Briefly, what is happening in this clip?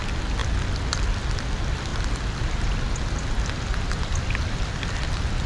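Steady rain falling on open water, with scattered sharp raindrop ticks over a low rumble.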